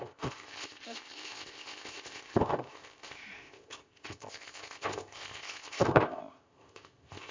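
Clear plastic packaging bags crinkling and rustling as they are handled and pulled off accessories, in irregular crackles that ease off near the end.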